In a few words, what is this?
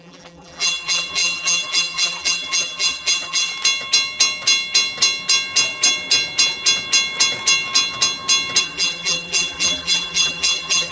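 crossing bell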